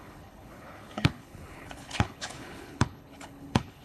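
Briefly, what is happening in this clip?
A basketball dribbled on a concrete driveway.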